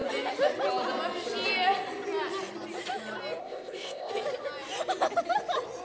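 A group of children's voices chattering over one another, with no single clear speaker.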